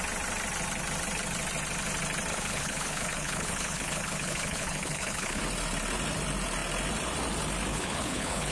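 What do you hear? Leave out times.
Mitsubishi L300's 2.5-litre diesel engine idling steadily, with a diesel knock, heard close up at the valve cover with the oil filler cap off. This is shown as a blow-by check: the owner says the engine still runs smoothly but some smoke is already showing, though it is still holding up.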